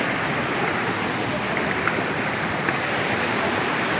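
A fast, shallow river running over rocks: a steady rush of water.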